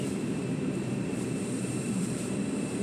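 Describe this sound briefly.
R142 subway train running through a tunnel: a steady low rumble of wheels on rail and the car body.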